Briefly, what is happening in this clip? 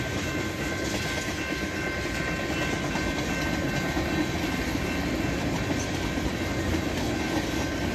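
Freight cars of a long manifest train (autoracks, a tank car, boxcars) rolling past on steel rail, with the steady noise of wheels on track.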